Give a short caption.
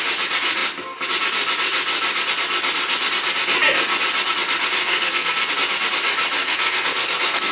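Spirit box sweeping through radio stations: loud, steady hiss of radio static with a rapid choppy flutter.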